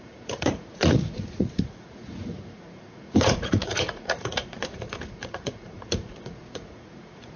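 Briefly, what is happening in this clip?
Tech Deck fingerboard clacking and clattering against the tabletop and the ramp and stair-rail set as it is flicked through tricks: sharp hard plastic clacks in scattered bursts.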